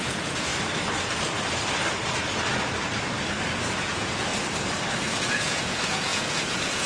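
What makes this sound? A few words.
train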